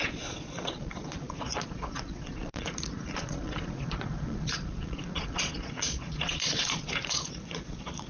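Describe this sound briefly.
A person eating whole fish in curry with rice by hand: chewing and wet mouth sounds with many sharp clicks.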